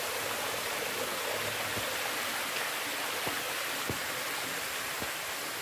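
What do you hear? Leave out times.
A small stream of water running and splashing down over rocks and gravel in a steady rush.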